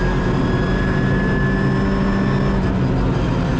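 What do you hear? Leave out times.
Rally car engine heard from inside the cockpit. Its pitch dips through a slow coned chicane.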